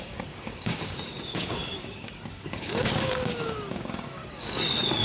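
Aerial firework shells bursting in a series of sharp bangs, roughly a second apart, with two bangs in quick succession about two and a half seconds in. Thin whistling tones fall slowly in pitch over the bangs.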